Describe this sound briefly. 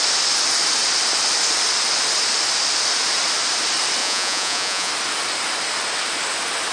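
Steady forest ambience.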